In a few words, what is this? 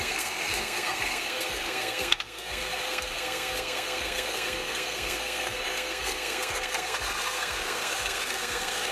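bandsaw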